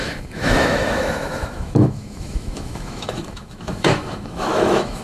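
Power supply being worked out of an open-air mining-rig frame by hand: rustling and scraping, with two sharp knocks about two seconds apart.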